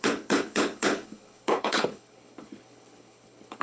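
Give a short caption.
A small hand screwdriver tightens the screws of a vintage Atlas sewing machine motor's housing.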